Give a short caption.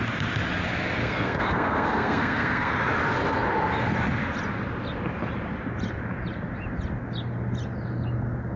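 Outdoor ambience.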